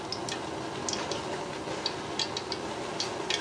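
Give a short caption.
Cooking oil heating in an iron wok.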